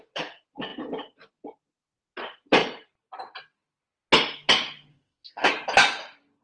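Dishes and cookware knocking and clattering together as they are moved about in a low kitchen cupboard: a string of sharp clanks, the loudest about two and a half, four and five and a half seconds in.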